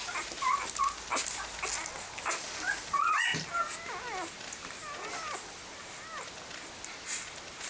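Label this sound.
puppy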